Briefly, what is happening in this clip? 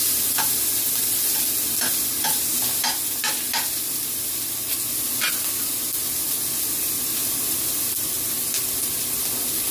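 Diced onion frying in a wok, with a metal spoon clicking and scraping against the pan as it is stirred.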